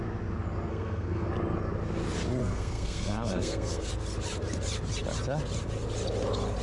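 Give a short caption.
Rubbing and scraping close to the microphone as a carbon fishing pole is slid out and handled against the angler's jacket, over a steady low rumble.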